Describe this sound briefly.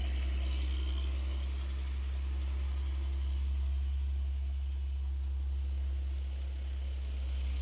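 Large vehicle engine running close by with a steady deep hum.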